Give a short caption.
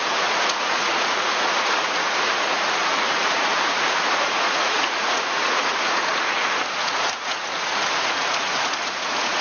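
Rain falling steadily onto puddles and waterlogged ground, an even hiss of drops striking standing water.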